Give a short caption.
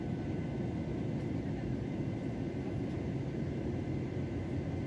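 Airliner cabin noise in flight: the steady low roar of the engines and rushing air, with a faint steady whine above it.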